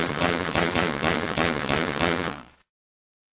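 Loud, harsh distorted noise beating about four times a second, cutting off suddenly a little past two and a half seconds in.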